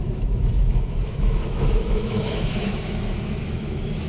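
Car engine and road rumble heard from inside the cabin as the car accelerates, with a brief rush of higher noise about halfway through.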